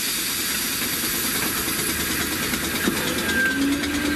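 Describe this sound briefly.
Merseyrail electric multiple unit pulling away from the platform.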